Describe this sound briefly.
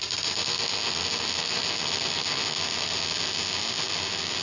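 MIG welder arc crackling as a weld is run on a steel pipe joint.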